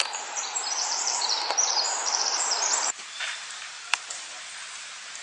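Forest ambience: many small birds chirping and trilling over a steady hiss. It cuts off abruptly about three seconds in, leaving a quieter background with a few faint clicks.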